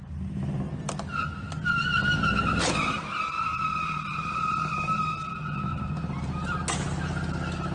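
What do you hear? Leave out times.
A car engine revving hard under a long tyre squeal, as an SUV drives into and shoves a small hatchback.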